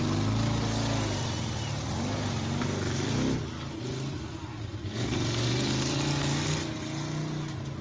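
Monster truck engine revving hard, its pitch rising and falling repeatedly as the truck drives over junk cars; it eases off about three and a half seconds in, then revs up again.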